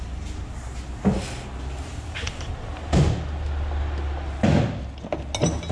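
A few dull knocks, then metal combination wrenches clinking and ringing against each other near the end as one is lifted out of a wrench rack.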